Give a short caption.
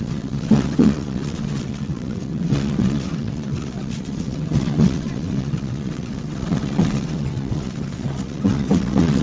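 A tram running, heard from inside the car.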